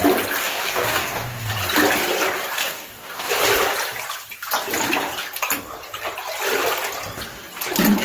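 Wellington boots wading through shallow floodwater, the water sloshing and splashing in swells that come roughly once a second with each stride.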